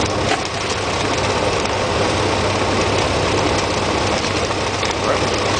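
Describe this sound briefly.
Cessna 172XP's six-cylinder Continental engine and propeller running steadily at low taxi power, heard from inside the cockpit, with a constant low hum.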